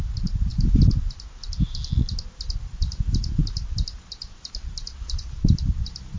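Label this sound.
wind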